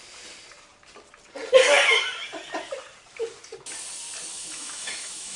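A short burst of laughter about one and a half seconds in. From about three and a half seconds in, a steady hiss with an occasional clink of a French bulldog puppy eating from a stainless steel bowl.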